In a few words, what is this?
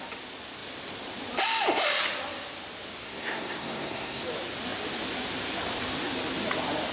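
impact wrench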